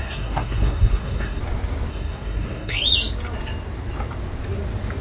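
A caged finch gives one short, sharp call about three seconds in, a note that rises and falls quickly, with faint light ticks around it.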